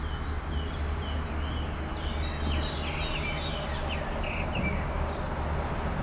Rijeka, Croatia, Hartera, Birds-Traffic - birds-traffic
DIN 90 -> AKG C414XLS -> SD USBpre2 -> Sony PCM D50